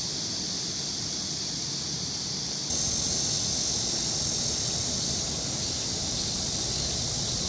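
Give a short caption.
Mountain stream water running over granite boulders.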